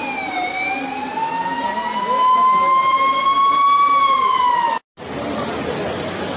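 Emergency-vehicle siren wailing in a slow fall and rise of pitch. It cuts off abruptly about four and a half seconds in, and after a brief gap a steady rushing noise follows.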